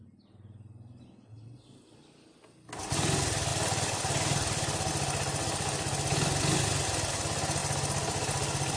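The single-cylinder four-stroke engine of a 1984 Honda ATC 125M three-wheeler being cranked over for about three seconds, then catching about three seconds in and running steadily.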